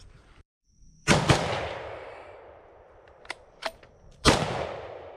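Three rifle shots from a Stag Arms AR-15 in 6.8 SPC: two in quick succession, then a third about three seconds later, each crack followed by a long rolling echo. A couple of small sharp clicks fall between the second and third shots.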